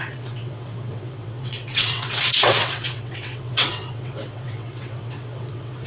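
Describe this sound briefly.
Pots and utensils being handled on a stovetop: a few scattered clinks and knocks.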